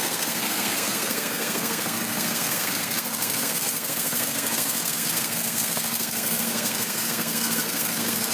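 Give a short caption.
Sears garden tractor's small gasoline engine running steadily.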